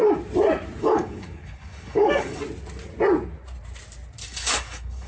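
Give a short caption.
A dog barking.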